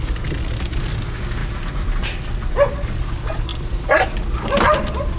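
Stray dogs giving a few short barks, the loudest about four seconds in, over a low steady rumble.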